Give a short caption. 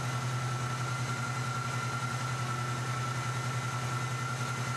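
1969 Mercury Cougar's 351 Windsor four-barrel V8 idling steadily, with a steady high whine over the idle.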